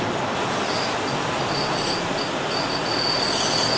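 Inside a city bus moving slowly in heavy rain: the steady rush of the bus running and the rain, with a thin high-pitched squeal that comes and goes from about a second in and holds steadier near the end.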